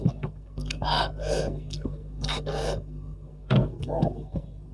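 A person sucking in two sharp breaths through the mouth while eating food in a very spicy broth, gasping at the chili heat. A few short clicks of the spoon and fork against the steel pot come between the breaths, the loudest near the end.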